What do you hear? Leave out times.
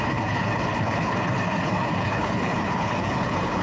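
Small flat-die feed pellet mill running on its electric motor, pressing feed between roller and die into pellets: a loud, steady mechanical drone with a rumble and a high whine.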